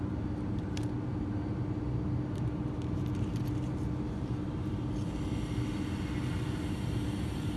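Steady low background rumble with a constant hum, like distant traffic, and a few faint small clicks about a second in and around three seconds in as the fishing hook and line are handled.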